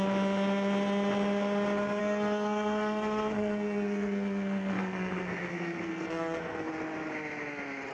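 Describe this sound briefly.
Onboard sound of a TKM two-stroke kart engine at racing speed.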